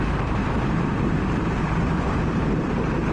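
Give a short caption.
Car driving, picked up by a dash camera: steady engine and road noise, heaviest at the low end.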